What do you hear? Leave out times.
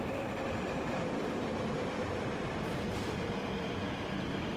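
Marmaray electric commuter train in an underground station, with loud rumbling of wheels on rail as it comes in. Its motors whine, falling in pitch as it slows.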